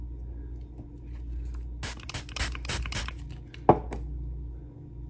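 Seashells being handled: a short run of scratchy rustling and clicks about two seconds in, then one sharp click.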